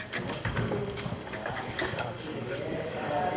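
Indistinct background chatter in a room, broken by scattered sharp clicks and knocks, the loudest about one and a half seconds in. A voice grows louder near the end.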